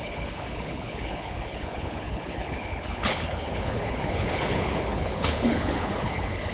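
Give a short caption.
Construction-site and street noise.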